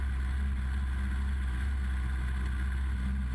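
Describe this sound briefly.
Yamaha YZF-R6 600cc inline-four engine heard close up from the bike itself.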